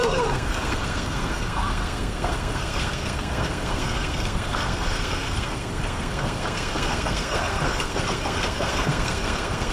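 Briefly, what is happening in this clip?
Water splashing and sloshing in a hot-spring pool as people wade through it and kick it up, over a steady low rumble of wind on the microphone.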